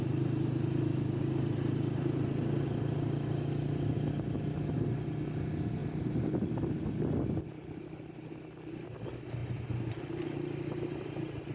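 Motorcycle engine running steadily while being ridden, heard from the rider's position. About seven and a half seconds in, the throttle eases off and the engine sound drops suddenly to a quieter, steady level.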